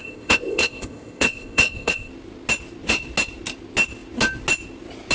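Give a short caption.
Hand hammer forging a red-hot steel blade on a railway-rail anvil.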